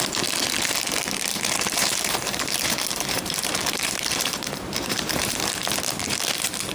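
Clear plastic packaging bag crinkling as it is handled, with an audio cable and 3.5 mm plug inside, with a sharper crackle near the end.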